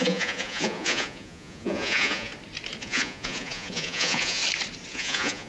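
Paper banknotes rustling and crumpling as they are grabbed and stuffed into a bag, in irregular bursts with a few small knocks.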